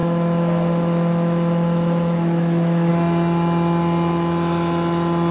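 WIDIA Victory Shoulder Mill 11, a 25 mm four-insert indexable shoulder mill at 2547 rpm, milling 42CrMo4 (4140) alloy steel: a steady pitched hum with overtones at the inserts' tooth-passing rate.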